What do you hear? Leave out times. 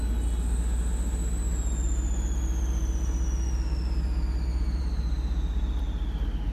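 Volvo B7RLE bus's turbocharger whistling over the low drone of its diesel engine, heard from inside the passenger saloon.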